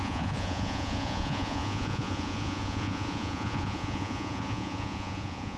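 A steady low mechanical hum over even background noise, fading slightly near the end.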